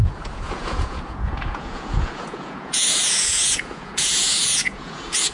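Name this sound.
spray can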